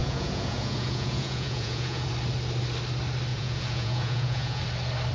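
Union Pacific diesel locomotive passing close by: a steady low engine hum under a constant broad noise of the moving train.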